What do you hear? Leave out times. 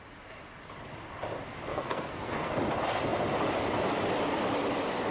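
An electric train passing at speed.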